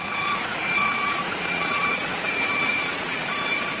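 Heavy truck's reversing alarm beeping steadily, roughly two beeps a second, over the low running of the truck's engine as it backs up.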